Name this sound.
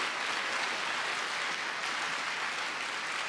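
audience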